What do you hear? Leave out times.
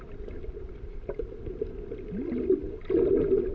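Muffled underwater sound picked up by a camera held below the surface while snorkelling: a steady low rumble of moving water.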